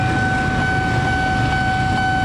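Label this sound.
electric train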